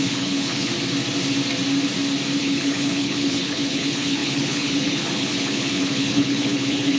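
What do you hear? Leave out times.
Pressure washer running steadily while its high-pressure jet sprays water onto a carpet: an even motor hum under the hiss of the spray.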